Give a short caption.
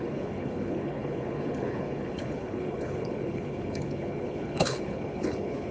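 Close-up mouth sounds of chewing sauce-covered nachos: soft, wet chewing with a few sharp clicks.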